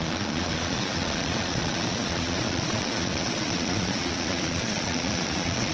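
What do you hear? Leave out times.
Bhadbhada waterfall in high monsoon flow: a broad curtain of muddy water pouring over a rock ledge, heard as a steady, loud rushing.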